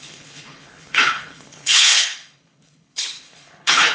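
Sellotape being pulled off the roll in four short, rasping rips, the loudest and longest about two seconds in.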